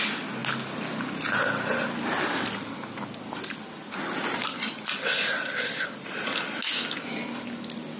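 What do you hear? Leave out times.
A person chewing and biting mouthfuls of instant noodles, with sharp clicks of a fork against the plate scattered throughout.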